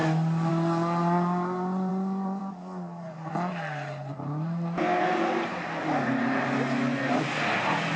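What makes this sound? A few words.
rally car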